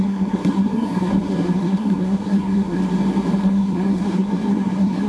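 Gas-fired ribbon burner forge running with its air pump, burning steadily: a constant rumbling burn with a strong low hum that holds level.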